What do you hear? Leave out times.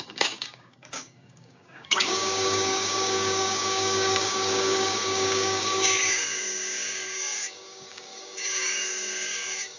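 A woodworking machine's motor runs steadily.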